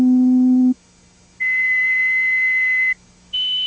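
Audiometer hearing-test tones: a series of steady pure beeps, each about a second and a half long with short gaps between, stepping up in pitch from a low hum to a high whistle-like tone and each a little quieter than the one before.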